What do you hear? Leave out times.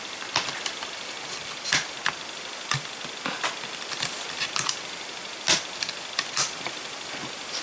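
Scattered sharp clicks and taps from handling a stamp press: clear acrylic stamps and the press's hinged plastic lid being set down and moved.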